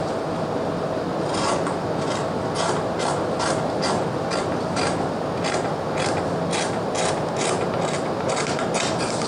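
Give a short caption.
Scissors snipping through folded cloth: a few scattered cuts.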